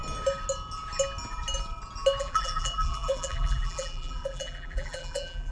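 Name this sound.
cowbell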